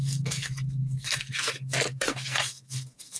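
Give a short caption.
Oracle card deck being shuffled by hand: a quick, irregular run of snapping and flicking card clicks.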